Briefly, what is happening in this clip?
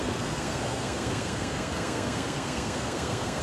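Small mountain stream rushing over rocks and little cascades: a steady rush of white water.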